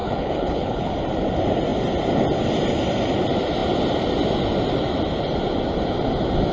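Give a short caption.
Ocean surf surging and washing over a rocky shore ledge: a steady rush of breaking swell, swelling louder a few times, with wind on the microphone.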